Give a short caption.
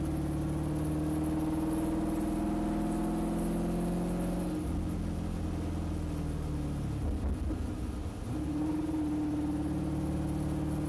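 Spec Corvette's V8 engine heard from inside the cockpit, running at low, fairly steady revs at slow speed.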